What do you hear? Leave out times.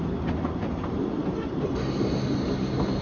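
Narrow-gauge passenger coaches rolling past close by, with a rumble and wheels clicking over rail joints.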